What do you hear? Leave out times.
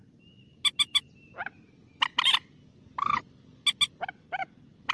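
Common moorhen calling: many short, sharp clucks and quick runs of three or four clicking notes, coming irregularly one after another over a faint low hum.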